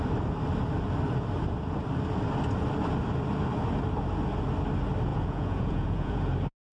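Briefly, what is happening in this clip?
Steady engine and road noise of a car heard from inside the cabin while driving.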